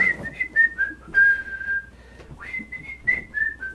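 A person whistling a short tune: two descending phrases of stepped notes, each ending on a longer held note. A few knocks of movement sound alongside, the loudest just after the start.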